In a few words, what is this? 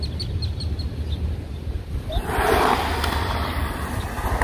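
skateboard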